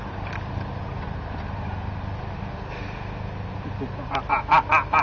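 Steady low outdoor rumble picked up by the camera's microphone. About four seconds in, a person starts laughing in short, evenly spaced bursts, about four a second.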